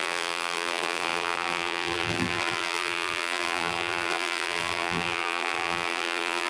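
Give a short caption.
Black+Decker GTC18504PC 18V cordless hedge trimmer running, its electric motor and reciprocating blades buzzing steadily as they cut through a leafy hedge.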